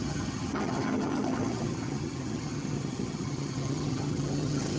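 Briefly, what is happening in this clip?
Diesel engines of hydraulic crawler excavators running under load as they dig rock and dirt, the engine note rising and falling as they work. A few sharp knocks of rock or bucket are heard.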